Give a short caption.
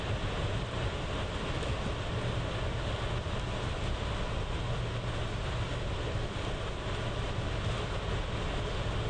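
Rubber-tyred automated people-mover train running steadily through a tunnel, heard from inside the car: an even, heavy rumble with a faint constant tone above it.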